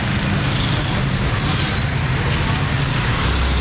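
Street traffic noise in a crowded road: motorbike, auto-rickshaw and car engines running, with a steady low hum. A deeper rumble sets in near the end.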